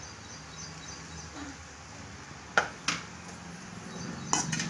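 Perforated steel ladle clicking twice against an aluminium pan about three seconds in, then scraping and tapping as it starts stirring flattened rice near the end, over a low steady hum.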